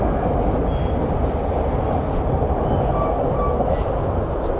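Steady rumble and rattle of a White Pass & Yukon Route passenger train running along the track, heard from the side of a moving car. A few faint, very short high squeaks sound about a second in and again past the midpoint.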